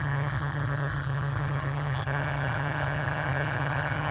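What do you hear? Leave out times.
Heavy vehicle engines running low and steady.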